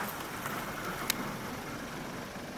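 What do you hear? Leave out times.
SUV driving through deep snow: the engine runs under load and the tyres crunch through the snow.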